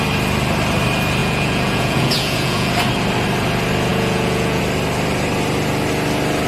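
Automated duvet quilting and cutting line running steadily: a constant machine hum with steady low motor tones, and a brief faint squeak and click about two and a half seconds in.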